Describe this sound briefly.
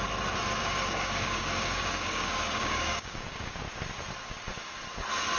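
Sawmill band saw cutting lengthwise through a large log: a steady high-pitched hiss and whine of the blade in the wood.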